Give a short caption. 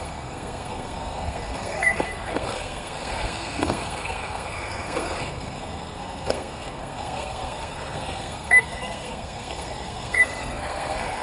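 1/8-scale electric RC off-road buggies running on the dirt track, a steady background of motors and tyres.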